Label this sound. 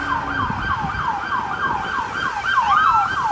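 police siren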